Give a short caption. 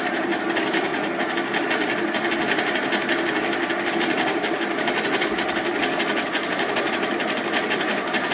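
A 1917 Avey drill press running under power from its electric motor and belt-and-pulley drive: a steady mechanical whir with a fast, continuous clatter.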